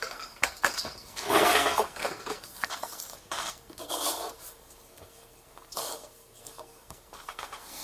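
Handling noise as a bare circuit board is shifted about on a wooden workbench: a string of irregular scrapes and rustles with a few light knocks, the loudest about one and a half seconds in.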